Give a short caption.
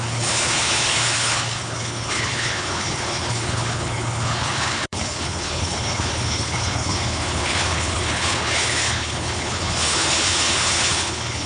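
Thermoforming machinery running in a plastics plant: a steady, loud low hum.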